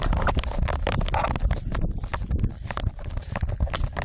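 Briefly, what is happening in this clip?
Rumbling, rubbing and knocking of a phone duct-taped to a running dog's collar, jostled by each stride, with thumps of the dog's paws on the ground.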